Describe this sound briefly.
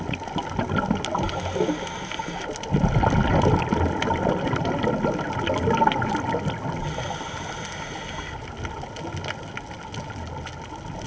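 A scuba diver breathing through a regulator, heard underwater through a GoPro housing.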